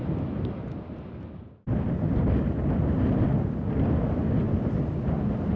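Wind buffeting the microphone over a low rumble. The sound fades away almost to silence about one and a half seconds in, then cuts straight back in at full level.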